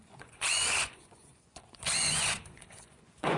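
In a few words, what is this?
impact driver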